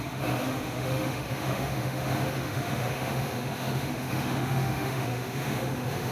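A steady low machine hum with an even rushing noise over it, running without a break.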